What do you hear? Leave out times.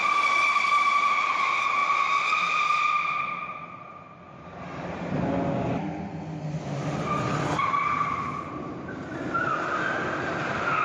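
Car tyres squealing and engines revving as cars spin donuts and a pickup truck does a burnout.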